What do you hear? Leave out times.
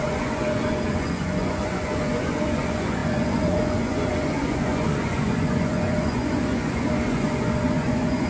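Shark upright vacuum cleaner running steadily as it is pushed back and forth over carpet, a constant motor hum with a steady whine.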